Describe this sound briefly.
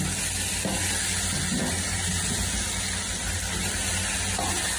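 Mutton, onions and freshly added potato pieces sizzling in a black kadai, a steady frying hiss, as a long metal spatula stirs them. A few sharp clinks come from the spatula striking the pan.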